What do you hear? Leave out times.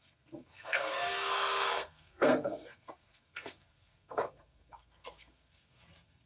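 Grooming tools and small objects being handled and set down: scattered clicks and knocks, two of them sharp and loud.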